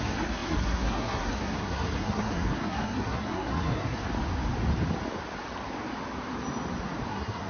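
City street traffic: cars passing, a steady mix of engine and tyre noise, easing a little about five seconds in.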